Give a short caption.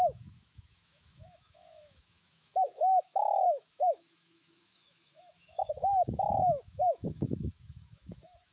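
Spotted dove cooing.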